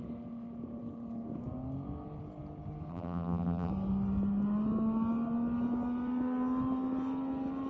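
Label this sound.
outboard motor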